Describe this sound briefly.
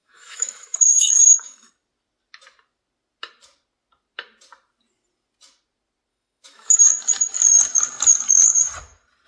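Metal parts of a Mitutoyo height gauge's slider assembly handled and taken apart by hand.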